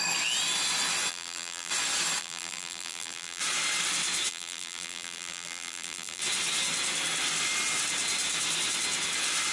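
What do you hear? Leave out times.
A short aerosol spray of WD-40 into the cylinder.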